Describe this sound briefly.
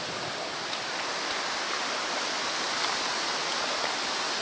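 Steady rushing hiss of running water.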